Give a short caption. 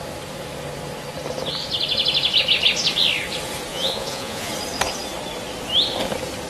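Birds calling in open countryside.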